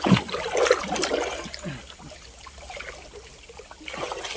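Water trickling and dripping, with a few small splashes, loudest just after the start and again near the end.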